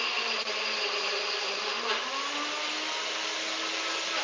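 Nutribullet high-speed blender running, grinding oat cakes, pecans and almonds down to a fine crumb. Its motor pitch rises a little about two seconds in, and it stops near the end.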